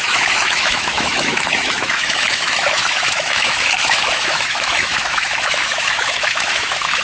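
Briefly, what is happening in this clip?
Shallow stream water trickling and running over stones and gravel in a low, nearly dried-up stream bed, steady throughout, with many small sharp splashes and ticks scattered through it.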